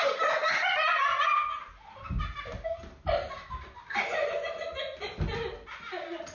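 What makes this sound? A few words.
laughter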